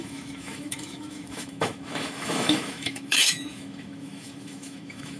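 Steel plate clinking and scraping against a stainless-steel bowl as sliced green chillies are tipped in: a few light clinks, then a louder metallic clatter about three seconds in.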